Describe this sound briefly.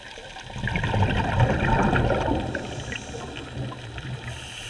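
Scuba diver breathing through a regulator underwater: a soft hiss on each inhale.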